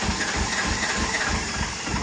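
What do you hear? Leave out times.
24-valve Cummins 5.9 L inline-six diesel being cranked over by its starter without catching, on its first start after a fire-ring head gasket job.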